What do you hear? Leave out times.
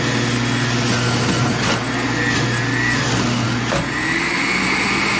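Hamilton Beach centrifugal juice extractor running steadily, shredding whole oranges fed down its chute.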